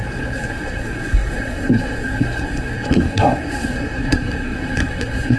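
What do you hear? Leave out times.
Irregular clicks and knocks as a small self-tapping screw, a screwdriver and a stainless-steel electric kettle are handled on a table, over a steady low hum.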